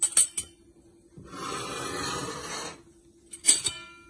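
Sharp clinks of utensils against a metal cooking pan, the last one near the end ringing on briefly, with a steady rushing hiss lasting about one and a half seconds in between.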